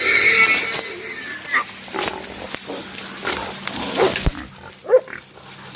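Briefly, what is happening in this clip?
Wild boar squealing in distress while Laika hunting dogs hold it by biting.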